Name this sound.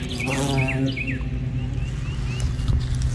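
bumblebee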